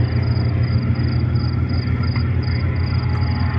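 Crickets chirping in an even pulse, about three chirps a second, over a low steady rumble.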